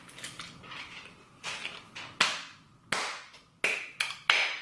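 Hard candy cracking and crunching between the teeth: a run of separate sharp crunches, coming closer together in the second half.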